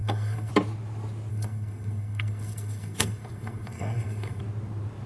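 Sharp, irregularly spaced metallic clicks and taps of a wrench working the 18 mm fitting of a brake booster line, over a steady low hum.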